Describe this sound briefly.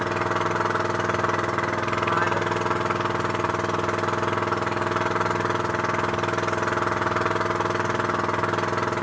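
Inboard engine of a motorized outrigger boat (bangka) running steadily under way, an even, unchanging note with the hiss of water and wind over it.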